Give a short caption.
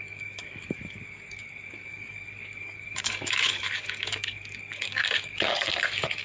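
Live mud crabs being handled and dropped into a plastic basin, their hard shells and claws clicking and clattering against the plastic and each other.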